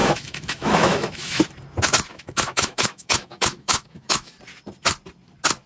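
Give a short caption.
Pneumatic brad nailer driving nails into a plywood panel: sharp shots, often several in quick succession.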